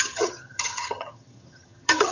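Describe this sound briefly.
Metal spoon knocking and scraping against the inside of an aluminium pot while chicken pieces are stirred.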